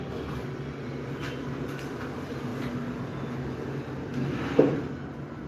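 Wooden boards being handled on the floor, with a few light knocks and one sharp wooden knock about four and a half seconds in, over a steady low background hum.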